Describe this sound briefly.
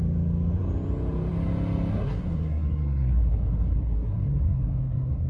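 Turbocharged Hemi V8 in a Ram 1500, heard from the cab while driving.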